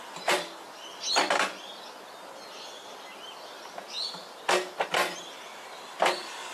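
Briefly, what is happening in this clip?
1:24 scale model electric tram running on outdoor garden track.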